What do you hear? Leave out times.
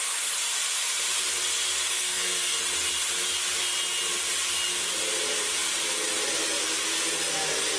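Angle grinder with a cutting disc cutting through steel round bar.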